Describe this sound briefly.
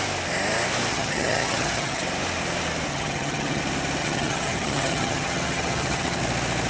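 1968 VW Beetle's air-cooled flat-four engine running rough on three cylinders, one cylinder misfiring. Its speed rises and falls again and again as the throttle is worked by hand.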